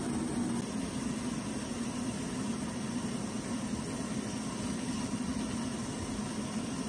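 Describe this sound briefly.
Horizontal band sawmill running steadily, its blade sawing lengthwise through a large log: a continuous machine hum and whir.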